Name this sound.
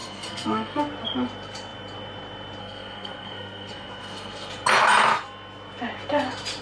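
dishes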